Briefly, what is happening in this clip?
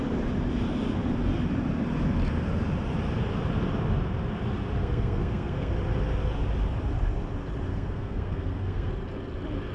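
Wind rumble on the action-camera microphone while riding a folding bicycle.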